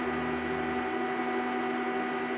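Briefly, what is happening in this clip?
Hitachi Seiki HiTec-Turn 20S III CNC turning centre running under power while returning its axes to zero: a steady machine hum made of several held tones at different pitches.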